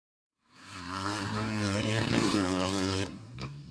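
Dirt bike engine running on a motocross track, its pitch wavering as the throttle is worked. It fades in about a second in and drops away sharply near the end.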